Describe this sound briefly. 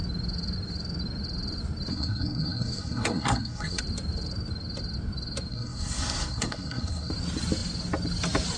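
Night insects chirping in a steady, evenly pulsing trill over a low rumble, with scattered clicks, knocks and rustles of handling close to the microphone as the angler moves among his rod rests.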